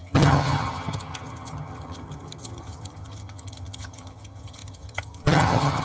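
Firework shells bursting in the sky: two loud booms about five seconds apart, each fading out over a second or more, with a fainter thump under a second after each one.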